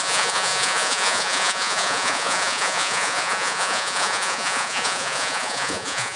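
An audience applauding, dying away near the end.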